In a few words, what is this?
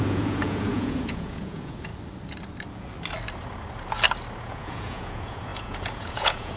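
toy truck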